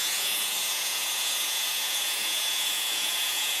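Brazing torch with an ASCO No. 4 self-mixing tip burning steadily: a continuous hissing rush of flame with a thin, steady high whistle, as it heats a copper pipe.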